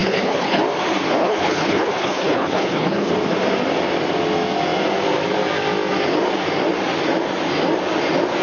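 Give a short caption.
The Honda RA300's 3.0-litre naturally aspirated V12 is started: a steady low hum from the external starter.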